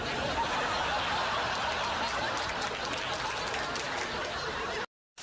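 A crowd laughing and chattering, loud and dense, cutting off abruptly about five seconds in. This is followed by a short burst of static hiss.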